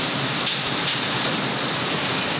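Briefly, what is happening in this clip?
Machinery of an automatic carton tunnel freezer running: a loud, steady noise with a low hum and a few faint ticks.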